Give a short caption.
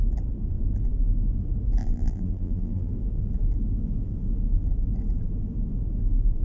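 A car driving along at a steady pace, heard from inside the cabin: a continuous low rumble of tyre and engine noise, with occasional light clicks and rattles.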